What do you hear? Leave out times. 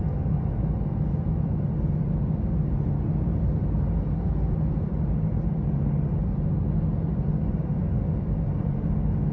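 Road noise of a moving car heard from inside.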